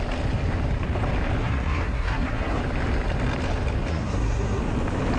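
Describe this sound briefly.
Wind rushing over the microphone of a camera carried on a moving mountain bike, a continuous loud rumbling noise.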